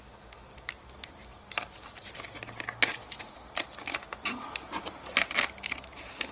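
Irregular small clicks, taps and brief scraping as a circuit board and its wires are handled and shifted inside a plastic project enclosure.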